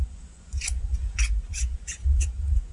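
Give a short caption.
Small metal clicks, taps and light scrapes of hands handling the steel parts of a disassembled out-the-front automatic knife, with a few sharper clicks.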